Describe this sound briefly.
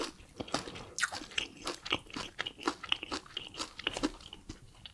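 A person chewing a mouthful of food close to the microphone.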